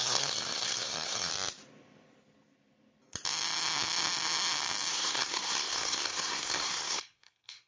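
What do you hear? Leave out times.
Electric arc welder crackling and buzzing as it welds a stack of steel layers, in three runs.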